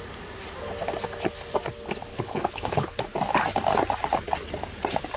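A cardboard box of Dolce Gusto coffee capsules being handled: its flap is pulled open and the capsules inside are rummaged through. It makes a run of light scraping, rustling and tapping that starts about a second in.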